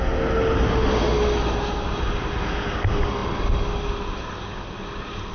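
A motor vehicle passing on the road: a rushing noise with a steady hum that dips slightly in pitch as it swells about a second in, then slowly fades, over wind rumble on the microphone. A single sharp click about three seconds in.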